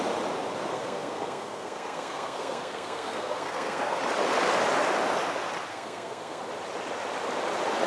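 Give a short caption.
Heavy ocean surf.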